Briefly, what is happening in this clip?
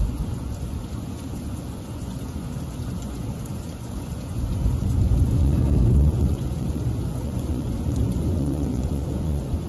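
Thunderstorm with steady rain falling.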